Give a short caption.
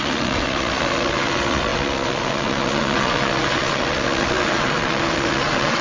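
A motor vehicle's engine running steadily, a low droning hum over a constant rushing noise.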